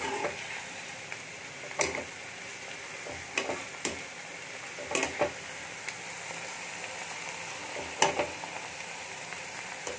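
Sliced onions deep-frying in hot oil on high heat, a steady sizzle. A wire-mesh skimmer scrapes and clinks against the pan several times as the onions are stirred while they fry toward browned birista.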